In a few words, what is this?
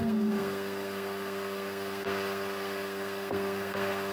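computer keyboard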